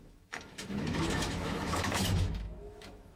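Old traction elevator starting off: a sharp click about half a second in, then a mechanical rumble and rattle that builds for a couple of seconds as the car gets under way, easing to a low steady run near the end.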